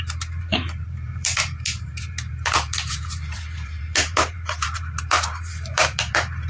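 Plastic back cover of a Unifone Banana keypad phone clicking and creaking as fingers pry and press at its edges. The cover is stiff and hard to get off. Irregular sharp clicks, a dozen or so, over a low steady hum.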